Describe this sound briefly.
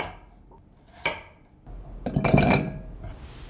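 Electric food chopper running in three short bursts as it minces carrots and onion in its glass bowl, with knocks and clatter between the bursts.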